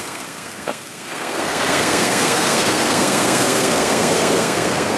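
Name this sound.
ocean waves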